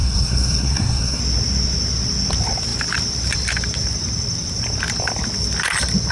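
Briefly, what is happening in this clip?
Crickets trilling steadily in one continuous high-pitched note.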